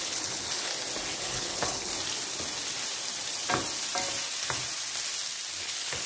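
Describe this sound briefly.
Chicken pieces with sliced onion and garlic sizzling in oil in a frying pan, stirred with a wooden spatula that scrapes and knocks against the pan now and then.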